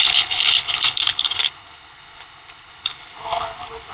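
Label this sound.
packet wrapper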